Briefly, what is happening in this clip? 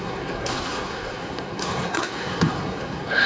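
Badminton rally: rackets striking the shuttlecock with sharp cracks at uneven intervals.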